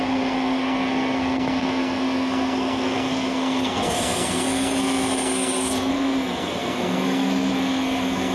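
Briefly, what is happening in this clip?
Hino skip-loader truck's diesel engine running with its hydraulics working the lifting arms as a skip bin is raised.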